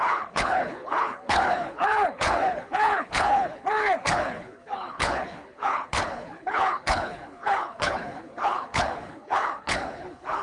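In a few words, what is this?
chest-beating crowd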